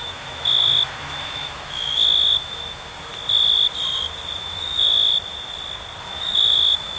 cricket night ambience lebanon pine forest
A stereo mic recording of crickets
forest, night, cricket